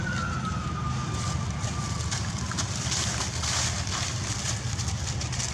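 A baby long-tailed macaque cries with a long, thin, whining call that slowly falls in pitch. About halfway through, scuffling and rustling in dry leaves takes over as the baby is dragged and tumbles about.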